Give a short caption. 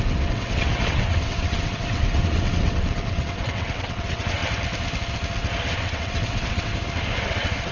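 ATV engines running.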